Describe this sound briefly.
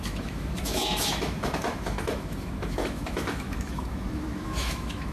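Rottweiler eating dry kibble from a stainless steel bowl: irregular crunches and clicks.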